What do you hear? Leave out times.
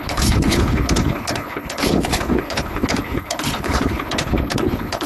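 1 3/4 hp Economy hit-and-miss engine running: its valve gear and flywheel clatter in a rapid, even rhythm.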